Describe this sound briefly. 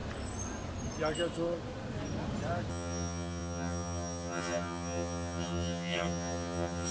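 Street traffic noise with a vehicle engine idling close by.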